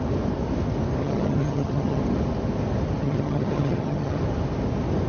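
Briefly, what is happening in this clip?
Steady low rumble of a lorry driving at motorway speed, heard inside the cab: engine and tyres on a wet road surface.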